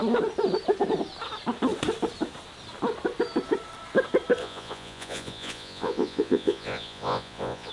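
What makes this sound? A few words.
chicken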